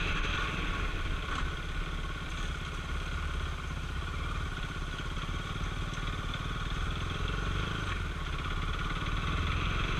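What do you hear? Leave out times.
KTM Duke 390's single-cylinder engine running steadily at low road speed on a rough dirt road, with some clatter from the bike over the bumps.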